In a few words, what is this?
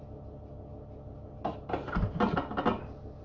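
mixing bowl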